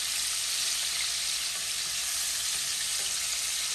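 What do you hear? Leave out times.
Flour-coated chicken tenders deep-frying in a pot of hot oil: a steady sizzle.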